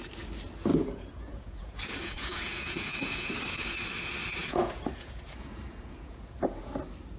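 Aerosol spray hissing steadily for about three seconds, starting about one and a half seconds in. A few light knocks come before and after it.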